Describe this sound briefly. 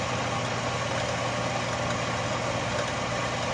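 Metal lathe with a milling attachment running as a 45-degree drill-point end mill cuts a V-groove 50 thou deep into a metal block: a steady motor hum with the even noise of the cut.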